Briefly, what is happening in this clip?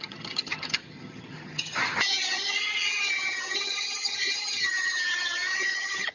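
Pneumatic cut-off tool spinning an abrasive wheel through sheet-metal body panel.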